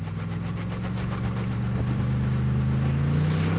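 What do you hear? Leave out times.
Vehicle engines running in deep snow, in three short cuts. First a deep truck engine whose pitch rises and falls as it revs.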